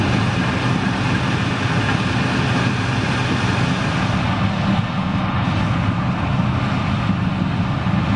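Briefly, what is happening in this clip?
A John Deere combine running under load while harvesting corn: a steady, loud machine drone of engine and threshing with several constant humming tones, unchanging throughout.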